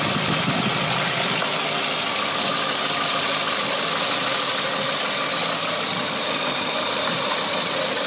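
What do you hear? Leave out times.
A Citroen Xsara Picasso's 1.6-litre petrol engine idling steadily, heard first faintly from inside the cabin.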